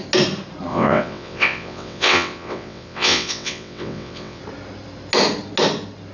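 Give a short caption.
MAC click-type torque wrench set at 130 foot-pounds, breaking with sharp clicks as it is pulled on leaf-spring U-bolt nuts: about a dozen clicks, several in close pairs, each nut reaching its set torque.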